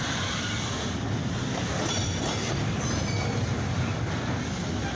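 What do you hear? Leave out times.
Loaded freight-train flatcars rolling past close by: a steady rumble of steel wheels on rail, with brief high-pitched wheel squeals several times.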